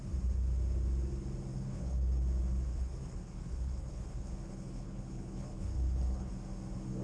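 Low, steady hum of an idling vehicle engine, with deep rumbling surges every second or two.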